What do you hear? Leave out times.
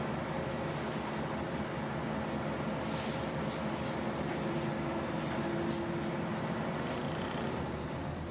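Scania N230UD double-decker bus's five-cylinder diesel engine and drivetrain running steadily while the bus is under way, heard from the upper deck, with occasional light clicks and rattles.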